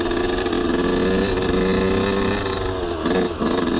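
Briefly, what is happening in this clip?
2003 Yamaha YZ125's single-cylinder two-stroke engine revving under riding, its pitch climbing and dropping again and again as the throttle is opened and shut through the gears.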